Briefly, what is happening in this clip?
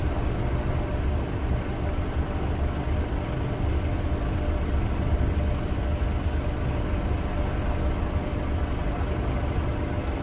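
City traffic in a slow, stopped queue: car engines running and idling close by.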